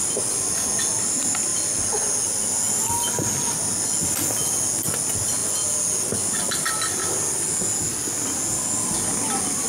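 Steady high-pitched chorus of insects in a maize field, one continuous trill, with a few faint clicks and a sharper click about four seconds in.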